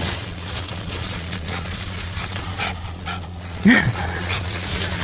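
A terrier rummaging and sniffing in grass and undergrowth, with one short whine from a dog about three and a half seconds in that rises then falls in pitch.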